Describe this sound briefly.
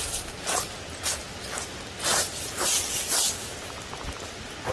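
Dry leaf litter and pine needles crunching and rustling in about seven short bursts, as of steps or movement close to the microphone.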